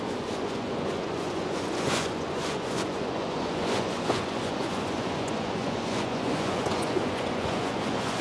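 Footsteps crunching now and then on dead leaves and twigs over a steady rushing outdoor background noise.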